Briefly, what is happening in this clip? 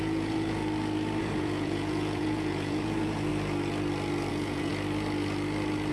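Mitsubishi 4x4 mini tractor's diesel engine running steadily while driving through a flooded paddy field, its pitch wavering slightly now and then.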